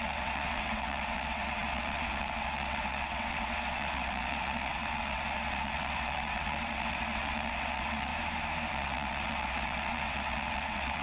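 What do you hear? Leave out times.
Small aircraft's engine running steadily in flight: a constant loud drone with a low hum, unchanging in pitch and level.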